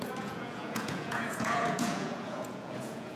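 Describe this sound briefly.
Basketball game in a gym: a ball bouncing on the hardwood court amid players' voices, all echoing around the large hall.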